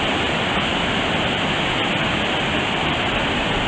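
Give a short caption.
Floodwater from a lake spillway rushing and churning over rocks in a steady, loud wash, the channel running high after heavy rain.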